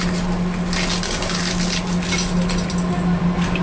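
Fried papads (papadum) being broken by hand into a stainless steel bowl: repeated crisp crackling and snapping of the brittle wafers.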